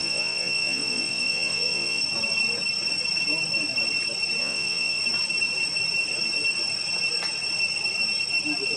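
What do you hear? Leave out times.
A steady, unbroken high-pitched insect drone over a faint, irregular low background murmur.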